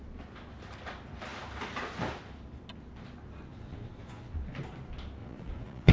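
Light clicks and scuffs of a corgi puppy moving about on a hardwood floor and nosing at a piece of apple, with one sharp, loud thump a little after five and a half seconds in.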